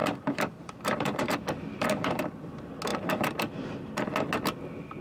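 Half-inch ratcheting box-end wrench clicking as it snugs down a nut on a mounting bolt, each back-swing giving a short run of quick ratchet clicks, about one run a second.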